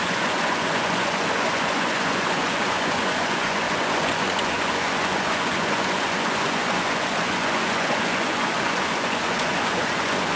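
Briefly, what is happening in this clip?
Creek water rushing over rocks.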